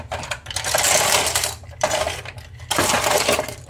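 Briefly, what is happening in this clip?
Broken plastic toy-car pieces clattering and rattling on a plywood floor as they are handled and dropped, in irregular bursts of clicks, with a steady low hum underneath.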